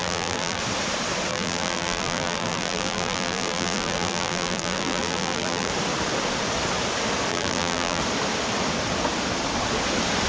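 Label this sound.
stream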